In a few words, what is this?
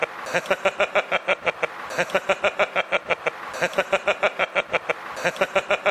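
laughter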